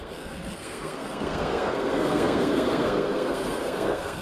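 Small waves washing up the beach: a swell of surf noise that builds from about a second in and falls away near the end, over the low rumble of wind on the microphone.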